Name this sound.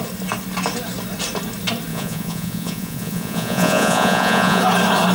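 audience laughter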